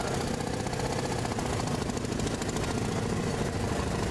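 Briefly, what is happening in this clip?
Small gasoline engine of a railroad motor car (speeder) running steadily with rapid, even firing pulses.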